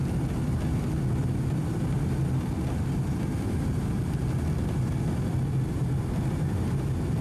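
Boeing 757-200 cabin noise while taxiing: the jet engines running at low taxi power, heard from inside the cabin as a steady low rumble.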